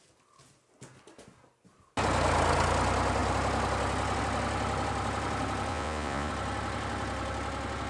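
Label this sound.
engine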